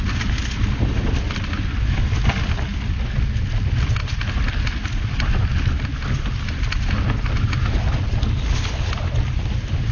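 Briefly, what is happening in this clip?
Heavy, steady wind buffeting on a GoPro action camera's microphone while riding a mountain bike, a continuous deep rumble. Small scattered knocks and rattles come through from the bike rolling over the rough field track.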